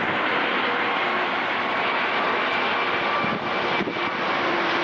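Airbus A340 four-engine jetliner on landing approach, gear down, passing low overhead: a loud, steady jet rumble with a few faint whining tones running through it.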